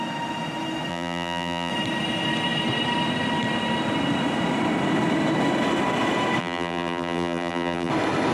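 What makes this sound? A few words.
train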